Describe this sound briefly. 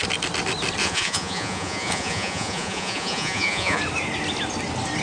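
Canada goose goslings giving scattered short, high peeps over a steady low rumble.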